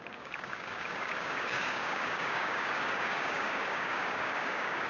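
A large stadium crowd applauding, swelling over the first second and then holding steady.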